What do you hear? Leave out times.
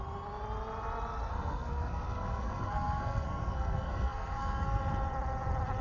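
High-power electric bike motor whining as it accelerates.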